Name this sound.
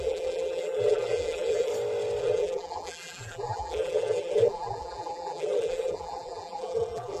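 RC dump truck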